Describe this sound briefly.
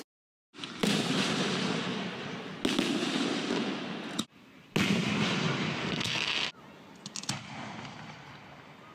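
Aerial firework shells bursting overhead.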